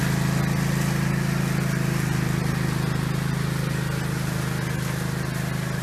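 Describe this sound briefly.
Orec Rabbit RMK150 ride-on mower running steadily under load, its cutting deck mowing grass and dry leaf litter.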